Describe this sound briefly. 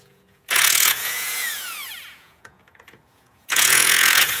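Corded electric impact wrench hammering on wheel lug nuts in several short bursts, most likely loosening them, with the motor winding down in a falling whine after each burst.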